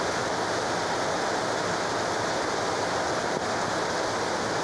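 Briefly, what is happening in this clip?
Very heavy rain pouring down: a steady, unbroken rush of a torrential downpour.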